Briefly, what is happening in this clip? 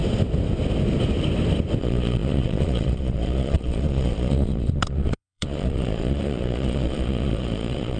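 Wind buffeting the microphone of a bike-mounted action camera along with mountain-bike tyres rolling on tarmac, a steady low rumble.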